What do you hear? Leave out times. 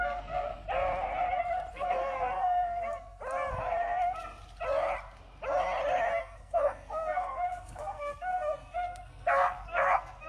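A pack of beagles baying in chorus, many overlapping calls one after another, as they run a cottontail rabbit's fresh scent trail into a thicket.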